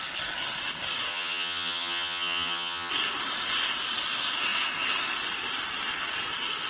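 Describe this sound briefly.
Portable gas-cartridge torch burning with a steady hiss, singeing the remaining down off a freshly plucked drake.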